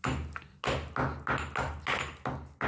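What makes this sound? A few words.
mortar and pestle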